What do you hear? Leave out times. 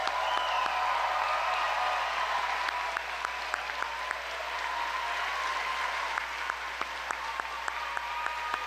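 A large audience applauding and cheering.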